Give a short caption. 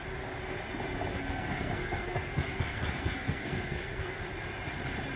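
Passenger train rolling past, a continuous rumble with a faint steady whine.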